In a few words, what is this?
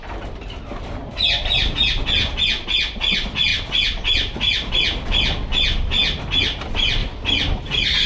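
Java sparrow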